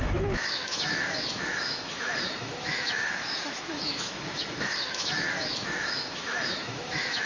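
Birds calling: a harsh call repeated about three times a second, with thin high chirps over it. A loud low rumble cuts off suddenly about half a second in.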